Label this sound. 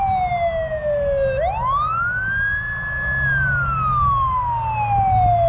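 fire truck siren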